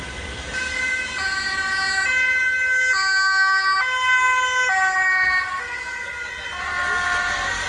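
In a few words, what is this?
ambulance siren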